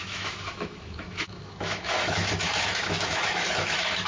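Cardboard advent-calendar box and its contents being handled: a single sharp click about one and a half seconds in, then a busy stretch of rustling and scraping from about two seconds on as the drawer is opened and the packaging inside is pulled out.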